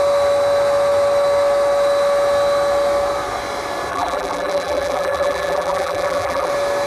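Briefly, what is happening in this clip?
Handheld portable electric spray gun's motor running with a steady whine as it sprays paint.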